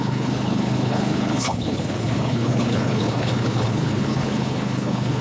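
Kohler 26 hp V-twin engine of a Craftsman YS4500 garden tractor running steadily. A sharp clunk comes about one and a half seconds in, then the engine note dips and wavers for a couple of seconds before settling back.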